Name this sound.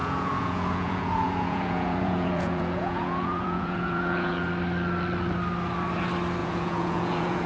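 fire engine siren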